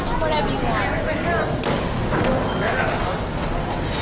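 Background voices talking, with one sharp click a little under two seconds in.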